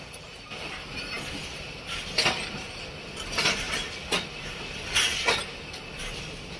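Passenger train rolling slowly, heard from an open coach doorway: a steady running noise broken by irregular sharp metallic clanks and clicks from the wheels on the track.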